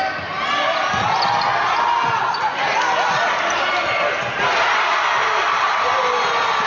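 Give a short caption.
Gym game sound at a basketball game: a ball dribbling and voices of spectators and players echoing in the hall.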